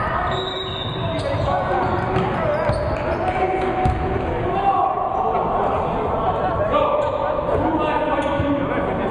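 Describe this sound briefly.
Indoor basketball play.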